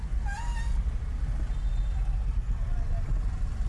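Steady low rumble of a car's engine and road noise inside the cabin as it moves slowly through traffic. About half a second in, a brief high-pitched sound rises and then holds.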